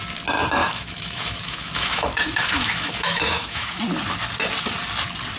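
Shredded radish salad (musaengchae) being tossed by a plastic-gloved hand in a stainless steel bowl: a wet, crackling rustle of the shreds and glove, with a few louder scrapes and knocks against the bowl at irregular moments.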